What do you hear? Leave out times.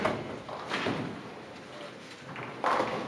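Bowling alley noise: a few heavy thuds and clatters from bowling balls and pins.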